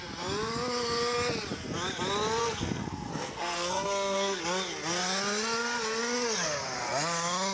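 Losi 5ive-T large-scale RC car's two-stroke petrol engine revving up and easing off again and again as it is driven on the track, its pitch climbing and falling several times.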